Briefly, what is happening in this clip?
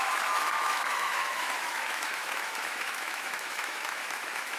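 Large audience in a school gymnasium applauding as one sustained round of clapping.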